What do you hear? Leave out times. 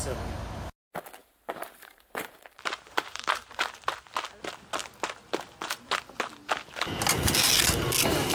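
A bus arriving.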